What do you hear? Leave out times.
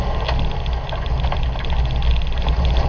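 Ford Fiesta 1.2's engine running hard, heard from inside the cabin, over a steady low rumble of tyres on a rough dirt and grass course. Scattered sharp knocks and clatter break through now and then.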